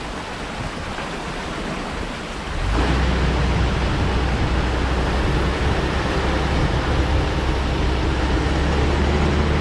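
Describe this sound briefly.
A 4x4 driving off-road.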